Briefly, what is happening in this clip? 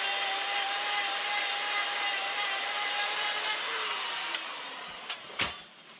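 Die grinder with a flame-shaped burr running steadily and grinding into wood, a high whine.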